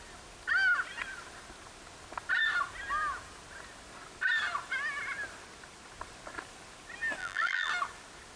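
Crows cawing: four bouts of short calls, mostly in pairs, a couple of seconds apart.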